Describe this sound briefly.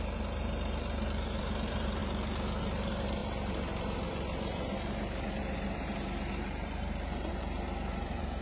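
Tractor diesel engine running steadily under load while pulling a groundnut digger through the soil.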